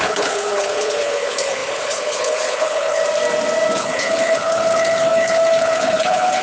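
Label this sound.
tornado siren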